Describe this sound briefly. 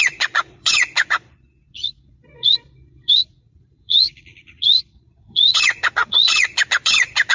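Grey francolin calling: loud, rapid runs of repeated high notes in several bouts.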